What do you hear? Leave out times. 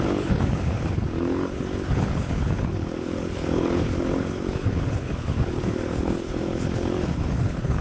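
Single-cylinder four-stroke 450 supermoto engine being ridden hard.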